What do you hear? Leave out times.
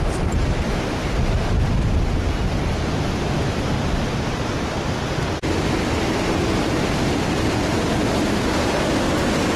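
Jet aircraft passing low overhead.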